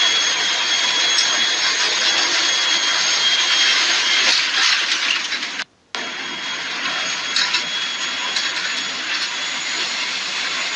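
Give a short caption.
Airliner cabin noise from a seat beside the wing engine.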